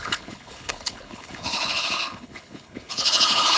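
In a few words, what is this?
lamb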